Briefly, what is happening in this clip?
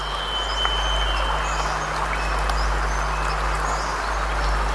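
Outdoor ambience fading in: small birds chirping and whistling high over a steady hiss, with a low rumble beneath.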